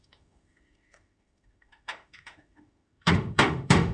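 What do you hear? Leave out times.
Claw hammer driving nails into an asphalt-shingle roof along a metal roof cap. Two light taps set a nail.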